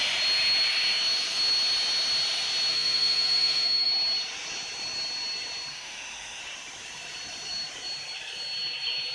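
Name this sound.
vacuum cleaner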